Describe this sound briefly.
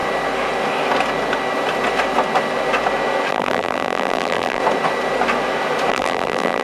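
Konica Minolta magicolor colour laser multifunction printer starting a print job.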